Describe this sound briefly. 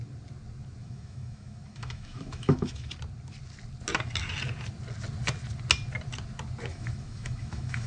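Hand-work on a carburetor being dismantled: small metal clicks, clinks and scraping as the carburetor body and hand tools are handled on a towel-covered workbench.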